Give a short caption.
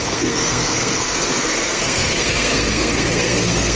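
Road traffic over a level crossing: cars and a light truck drive past, their engines rising in pitch as they pull away.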